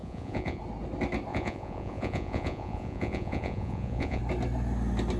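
Prameks diesel multiple unit (KRD) train passing close by. Its wheels clack over the track in quick pairs and threes, and its engine's low hum grows louder from about halfway through.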